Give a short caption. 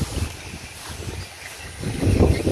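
Wind buffeting the microphone.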